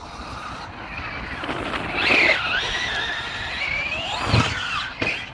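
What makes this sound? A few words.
RC motorbike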